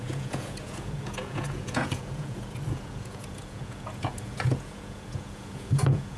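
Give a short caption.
Scattered light clicks and taps of a disassembled smartphone being handled: tweezers and fingertips against its plastic frame, battery and display module.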